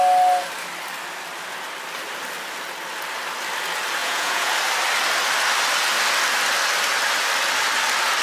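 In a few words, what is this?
model train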